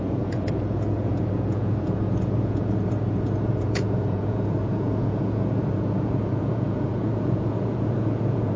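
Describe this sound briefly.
Steady road and engine noise inside a moving car's cabin at cruising speed.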